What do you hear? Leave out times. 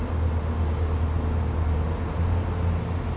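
Demolition excavator's diesel engine running steadily under load while its long-reach arm tears at a masonry house wall.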